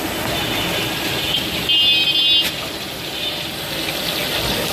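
Busy street traffic noise over chicken kebab pieces sizzling as they deep-fry in oil. About two seconds in, a brief shrill toot sounds for under a second.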